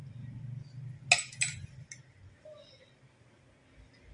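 Steel nail tools clinking: two sharp metallic clicks close together about a second in, as the nail nippers are handled, over a low handling rumble.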